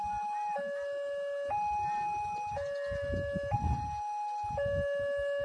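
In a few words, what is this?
crossing alarm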